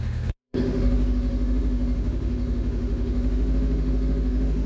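Sport motorcycle engine running at a steady idle. The sound cuts out for a moment about half a second in, then comes back a little louder.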